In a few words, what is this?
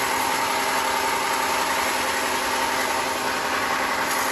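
sawmill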